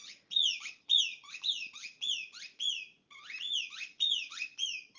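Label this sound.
squeaky toy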